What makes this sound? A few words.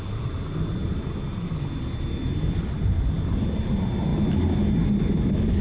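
vehicle engine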